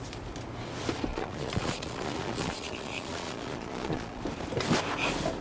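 Car engine running at low speed inside the cabin while the car is parked, with a steady low hum and a few small clicks and knocks.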